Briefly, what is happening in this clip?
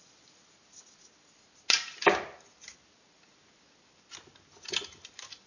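Bursts of clicking and clattering as a cordless-drill battery pack of cells and small tools are picked up and moved about on a workbench: five short bouts.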